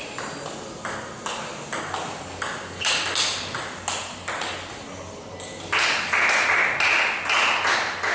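Table tennis rally: the ball clicks off the bats and the table in an irregular rhythm of sharp ticks. In the last few seconds there is a denser run of louder, quicker knocks.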